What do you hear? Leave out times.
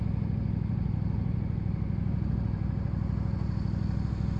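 Yamaha V Star 650 Custom's V-twin engine running at a steady pitch while cruising.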